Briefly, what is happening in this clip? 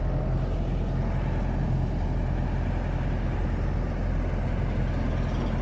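An engine running steadily at a constant speed, a low, even hum with no change in pace.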